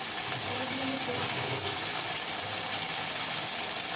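Pieces of taro (gathi kochu) sizzling steadily as they fry in hot oil in a steel kadai.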